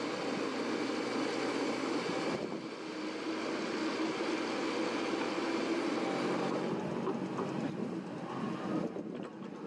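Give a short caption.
Komatsu PC78US mini excavator's diesel engine running steadily under load, with a steady hum, while the machine digs and swings earth. The sound changes abruptly a few times.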